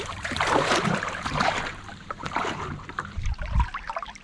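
Water splashing and sloshing as a landed smallmouth bass is handled into a small aluminum boat's live well, over a low steady hum. The hum stops about three seconds in and a low rumble follows.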